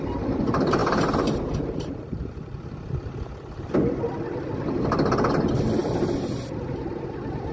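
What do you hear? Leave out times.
Old John Deere tractor's diesel engine being cranked over by its starter in three short tries.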